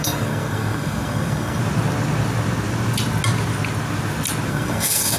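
Wooden chopsticks and a metal spoon clinking against a ceramic bowl a few times while noodles are picked up, with two short noisy swishes near the end, over a steady low background hum.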